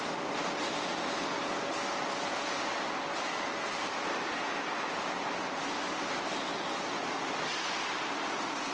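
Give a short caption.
Pipe-opening machine running: its rollers and gear train make a loud, steady mechanical noise with a few held tones.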